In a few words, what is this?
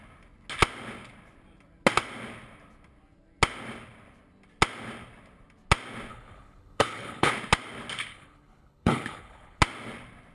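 rifle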